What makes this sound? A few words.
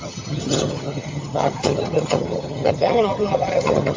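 vehicle horn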